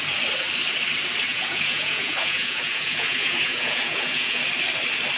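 Steady splashing of water running from the recirculating system's pipe outlets into the fish tanks.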